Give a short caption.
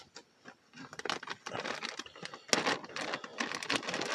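Clear plastic packaging bag crinkling and crackling in irregular clicks as the plush toy inside is handled.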